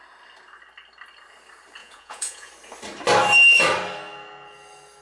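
Kitchenware knocked about three seconds in, a sudden clatter whose metallic ringing fades out over about a second and a half. Before it there is only faint handling noise.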